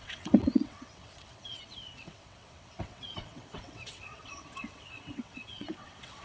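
Scattered small knocks and clicks of cherry tomatoes being picked and dropped into a plastic bucket among rustling vines, the loudest cluster about half a second in. Faint bird chirps throughout.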